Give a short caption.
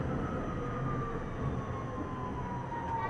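Tram running on its rails from inside the driver's cab, with steady wheel and track rumble.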